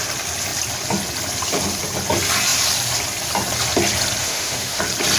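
Water poured into a steel pot of hot, cooking masala gravy, sizzling and bubbling, with a plastic spatula stirring and scraping the pot several times.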